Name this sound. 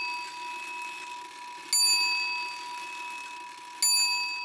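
bell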